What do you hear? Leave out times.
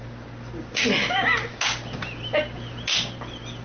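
Sharp hand claps and palm-to-palm slaps of a patty-cake clapping game, a few irregularly spaced strikes.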